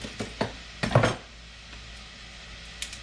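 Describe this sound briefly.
Spiny lobster tail shell being cut and pried open on a plastic cutting board: an irregular series of sharp cracks and clicks.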